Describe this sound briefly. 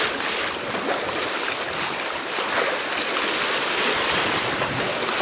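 Water rushing and splashing along a sailing yacht's hull under way, with wind buffeting the microphone.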